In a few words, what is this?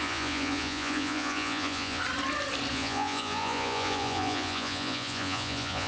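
running water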